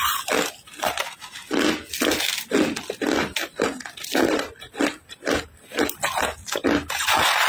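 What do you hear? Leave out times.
Crushed ice being bitten and chewed: a steady run of short, crisp crunches.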